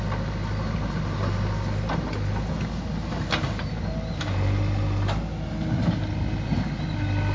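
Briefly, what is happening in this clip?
JCB 3DX backhoe loader's diesel engine running under working load.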